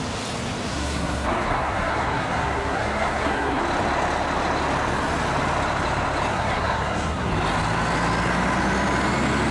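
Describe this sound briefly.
Tower ladder fire truck's diesel engine rumbling as it pulls away and accelerates.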